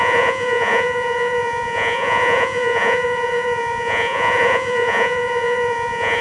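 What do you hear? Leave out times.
A man's nasal, high-pitched 'eeeeeh' screech held on one steady pitch, the 'most annoying sound in the world', looped over and over with brief breaks between repeats.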